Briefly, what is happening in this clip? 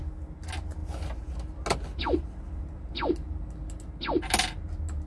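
Kitten eating wet cat food from a small plastic bowl: wet chewing and licking with small clicks.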